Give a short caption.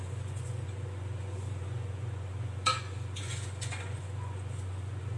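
A steady low hum.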